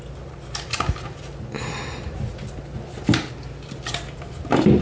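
Peel-and-stick vinyl floor tile being laid into place and pressed down by hand: a few light clicks and taps of the tile against the floor, with a short scraping rustle about two seconds in.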